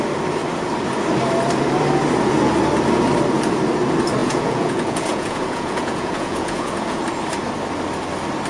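Inside the cabin of a 2004 MCI D4500CL coach under way: the Caterpillar C13 diesel and Allison transmission running with a steady drone and road noise. A whine rises in pitch over the first three seconds as the coach picks up speed. Light clicks and rattles come from the cabin.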